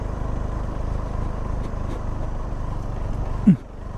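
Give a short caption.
Single-cylinder engine of a KTM 390 Adventure motorcycle running steadily while riding on a dirt road, heard from the rider's position.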